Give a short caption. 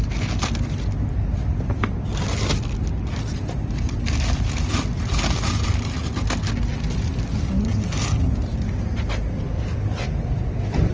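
Plastic protective wrapping on a new motorcycle crinkling and crackling in irregular bursts, over a steady low background rumble.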